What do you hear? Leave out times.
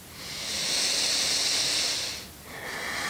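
A person breathing deeply close to a clip-on microphone.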